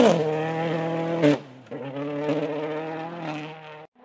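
Toyota Yaris WRC rally car's turbocharged four-cylinder engine pulling away at a steady, held note and fading. There is a brief sharp burst about one and a half seconds in, and the sound cuts off suddenly near the end.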